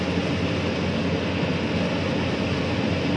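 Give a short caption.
Yanmar YH850 rice combine harvester running steadily as it cuts and threshes rice: a constant diesel engine drone with the clatter of the cutter and threshing drum.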